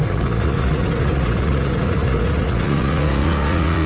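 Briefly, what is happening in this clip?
A 385 cubic-inch small-block Chevrolet V8 in a Fox-body Mustang drag car, heard from inside the cabin. It holds a steady low note.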